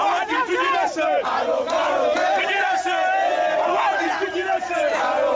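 A large crowd shouting together at full voice, many voices overlapping in a continuous loud din with no break.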